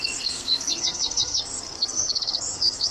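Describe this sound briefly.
Birds chirping with short, quick call notes over a steady high insect drone.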